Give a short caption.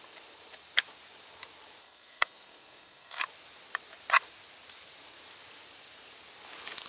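A knife blade cutting knots off a green wooden shaft: irregular sharp clicks, about two dozen, as the edge snaps through the wood.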